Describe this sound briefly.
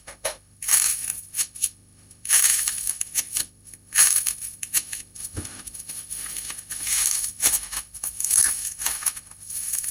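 Slime and squishy toys squeezed and kneaded by hand.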